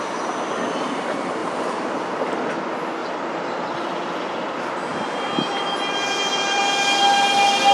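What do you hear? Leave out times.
Nankai 1000 series electric train starting to depart. After an even background rush.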